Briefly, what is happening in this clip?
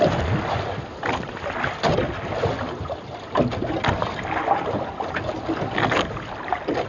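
Water sloshing around a small fishing boat, with irregular knocks and rustles as a handline is lifted by hand to check the bait.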